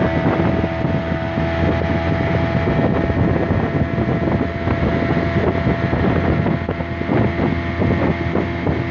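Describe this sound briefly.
Outboard motor of a small wooden river boat running steadily at speed, holding one pitch, with wind buffeting the microphone.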